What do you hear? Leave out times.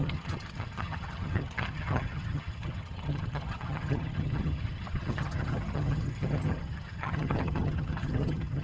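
Wind buffeting the microphone of a mountain bike rider's camera as the bike rolls over a rocky trail.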